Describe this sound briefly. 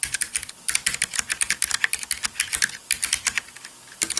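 Typing on a Keychron K3 low-profile mechanical keyboard with low-profile optical white switches, set on a bare desk.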